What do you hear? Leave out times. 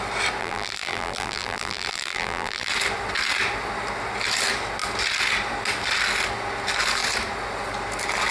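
Steel spatulas scraping and tapping across the frozen metal plate of a rolled-ice-cream machine, spreading and smoothing the ice cream into a thin sheet.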